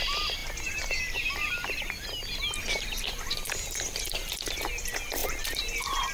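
Koi crowding and gulping at a pond surface, making a dense patter of small splashes, plops and slurps.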